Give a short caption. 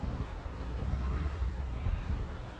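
Waves washing onto a sandy beach in a steady rush, with wind rumbling on the microphone and swelling now and then.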